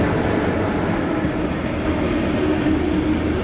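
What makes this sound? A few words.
freight train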